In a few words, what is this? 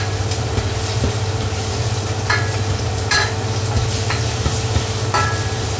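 frying garlic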